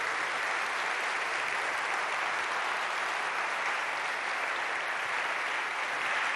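Conference audience applauding steadily at the end of a talk, a dense, even clapping that holds throughout.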